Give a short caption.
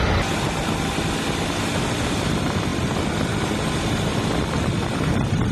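Small motorcycle engine running under way, its pitch rising and falling with the throttle, over a steady rush of wind and road noise.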